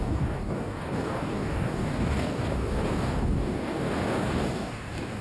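Rushing wind buffeting the camera microphone and a snowboard hissing through deep powder snow while riding fast downhill, with a brief thump near the end.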